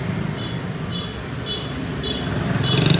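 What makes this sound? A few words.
brush cutter engine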